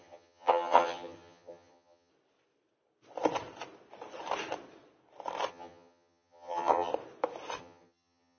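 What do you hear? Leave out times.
Kitchen knife chopping ginger on a cutting board: quick clusters of sharp knocks on the board, with short pauses between each run of cuts.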